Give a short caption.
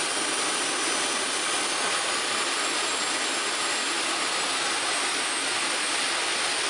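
Small AMT model gas turbine jet engine (about 45 lb thrust) running on a test bench: a steady loud roar with a high whine on top.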